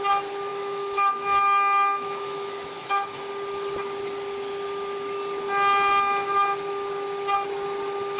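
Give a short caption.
CNC engraving machine milling copper.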